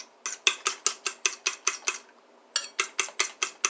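Metal fork beating eggs in a bowl, clinking against the sides in a quick steady rhythm of about six strokes a second, with a brief pause a little past halfway.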